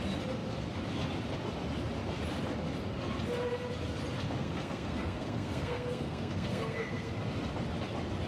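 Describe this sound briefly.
A freight train of empty steel gondola wagons rolling past on the rails, with a steady rumble and rattle.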